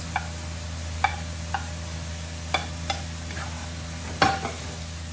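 Wooden spatula scraping scrambled eggs off a plate into a wok and stir-frying them with cabbage and carrot: scattered knocks and scrapes against the pan, the loudest a little past four seconds in, over a steady low hum.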